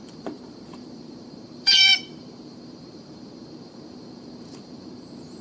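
Blue jay landing on a wooden platform feeder with a soft knock, then giving one short, loud, harsh call about one and a half seconds in.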